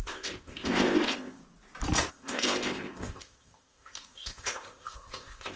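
Kitchen handling noises at a counter: a run of clicks and knocks, with two longer stretches of rustling and clatter about one and two and a half seconds in.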